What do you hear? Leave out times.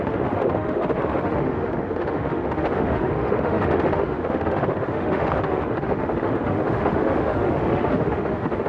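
Steady rush of wind and road noise inside a car driving at speed, with wind buffeting the microphone.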